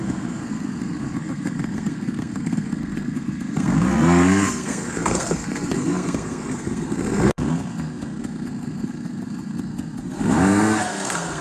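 Trials motorcycle engine running steadily at low revs, blipped up sharply twice, about three and a half seconds in and again near the end.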